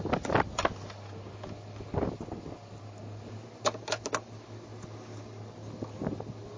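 Sharp clicks and snips of a hand wire stripper and crimper working a headlight wire into a blue butt connector, coming in small groups of two or three, over a steady low hum.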